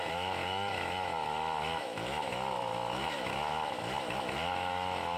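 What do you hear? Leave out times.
Stihl two-stroke chainsaw engine running and being revved up and down over and over with the throttle.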